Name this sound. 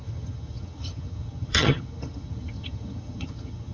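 marker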